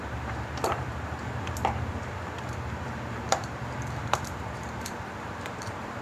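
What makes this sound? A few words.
dough handling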